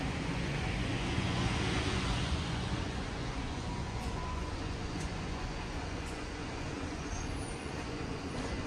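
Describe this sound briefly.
Street traffic beside a city bus: steady engine and road noise from the bus and passing cars.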